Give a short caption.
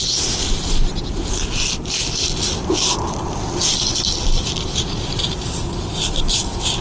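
Snow-covered knit glove scratching and rubbing the bark of a tree trunk, in irregular bursts of rough scraping strokes.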